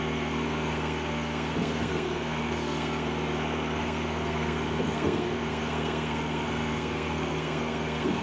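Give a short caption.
Concrete batching plant and trailer concrete pump running steadily together as concrete pours into the pump hopper.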